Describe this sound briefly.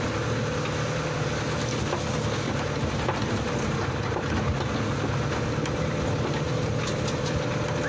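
Old truck's engine heard from inside the cab while it is driven off-road on a muddy track, working steadily with its note rising and falling as the throttle changes.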